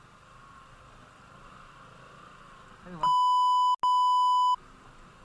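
A loud, steady 1 kHz censor bleep, about a second and a half long with a split-second break in the middle, that blanks out all other sound. Around it is the faint, steady running noise of a 100cc motorcycle being ridden slowly over a rough dirt road.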